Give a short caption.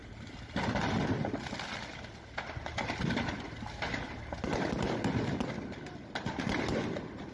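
Fireworks set off by a large fire, going off continuously: an irregular stream of bangs, pops and crackles with deeper thumps.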